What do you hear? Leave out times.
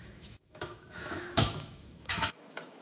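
A steel spoon scraping and rubbing as it spreads oil over an eggplant on a ceramic plate.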